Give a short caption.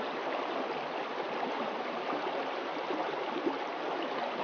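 Shallow rocky stream running, a steady even rush of water.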